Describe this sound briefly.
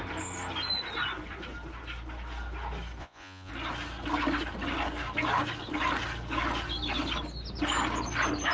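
Farmyard fowl.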